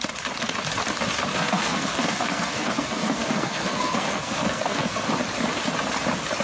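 A herd of horses galloping along a gravel bank and through a shallow river: a steady, dense mix of many hoofbeats and splashing water.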